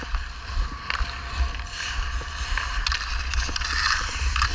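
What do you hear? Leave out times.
Ice hockey play heard from a body-worn GoPro: a steady wind rumble on the microphone, skate blades scraping and carving the ice, and many sharp clicks of sticks hitting the puck and the ice.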